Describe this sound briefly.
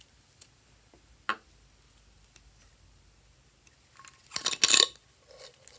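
Hands squishing, poking and stretching glossy slime in a glass dish.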